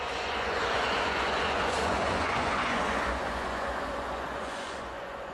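A British Rail Class 67 diesel-electric locomotive running light passes at speed. Its two-stroke V12 engine rumble and wheel noise build up, peak about two seconds in as it goes by, fade away, then cut off suddenly.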